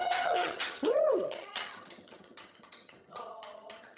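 A small group of guests clapping and cheering, with a long high "woo" held through the first half-second and a short rising-and-falling whoop about a second in; the clapping carries on more softly after that.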